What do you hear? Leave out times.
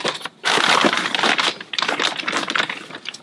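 Loose compost crunching and rustling as it is scooped out of a plastic compost bag and spread by hand, with the bag crinkling.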